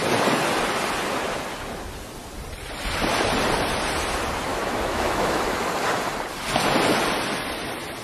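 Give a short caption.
Small waves breaking and washing up a sandy beach.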